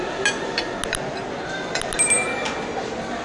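Metal forks clinking and scraping against ceramic plates: a series of about eight sharp clinks, three coming quickly together a little past the middle, the last ringing briefly.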